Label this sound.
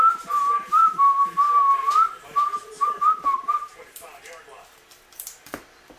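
whistling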